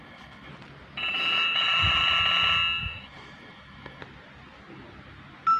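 Nokia 105 phone's built-in speaker playing ringtone previews while scrolling the ringing-tone menu. A bright trilling ring sounds for about two seconds from about half a second in, then a different ringtone begins near the end, with faint keypad clicks between.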